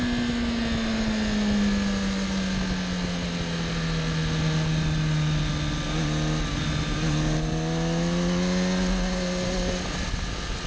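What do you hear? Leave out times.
Sport motorcycle engine heard from on board, over wind rush on the microphone.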